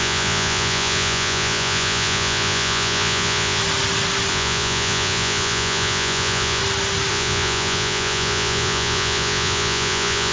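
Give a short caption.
CNC gantry profile-cutting machine's torch cutting through a steel plate: a steady, even hiss with a single steady mid-pitched tone running through it.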